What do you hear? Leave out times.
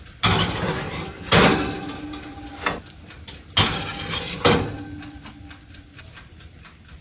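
Metal muffin tin clinking and knocking against a wooden board a few times with a short metallic ring.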